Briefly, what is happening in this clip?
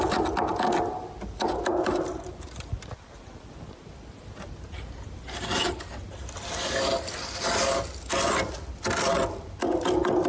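Thick freezer frost being scraped off the freezer's inner wall with a hand-held scraper.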